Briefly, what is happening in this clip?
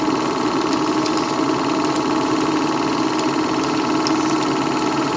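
Small-gauge movie projector running: a steady mechanical whir from its motor and film transport, with faint scattered ticks.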